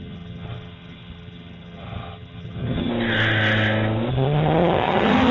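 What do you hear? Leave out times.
Citroën AX engine heard from inside the car on a quarter-mile drag run: idling and revved on the line.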